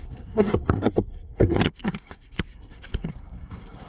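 Irregular sharp clicks and knocks with scraping, busiest in the first two seconds, over a steady low rumble.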